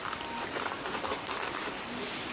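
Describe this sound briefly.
Cat's claws scratching and pawing at a sisal scratching pad.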